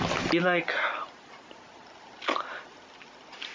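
A man's voice trails off, then a single sharp knock about two seconds in as a hand hits the hard plastic shell of a suitcase, with a faint click just before the end.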